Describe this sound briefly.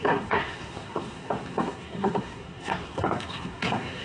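Wooden rolling pin clacking and rolling against a round metal rolling board as chapati dough is rolled out.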